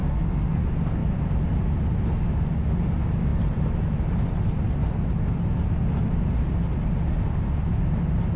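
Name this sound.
truck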